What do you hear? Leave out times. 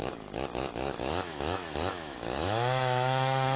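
Homelite Super XL Automatic two-stroke chainsaw revving up to full throttle and cutting through a log, its carburettor's high-speed needle freshly adjusted.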